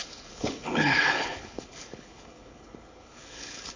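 A short sniff of breath about a second in, followed by a couple of faint clicks.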